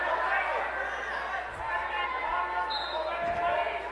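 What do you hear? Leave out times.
A basketball being dribbled on a gym floor, single bounces scattered through, under a steady murmur of crowd voices in a large gym.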